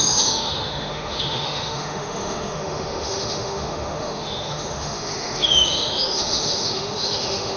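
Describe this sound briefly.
Outdoor ambience of many small birds chirping and trilling without pause, over a faint steady hum.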